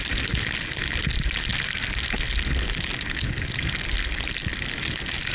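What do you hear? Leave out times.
Snowboard riding through fresh powder.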